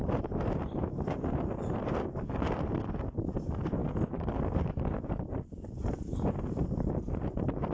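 Wind buffeting the phone's microphone: a steady low rumble with constant crackling gusts.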